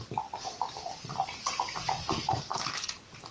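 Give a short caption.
French bulldog chewing and gnawing a dried fish-skin and apple chew treat.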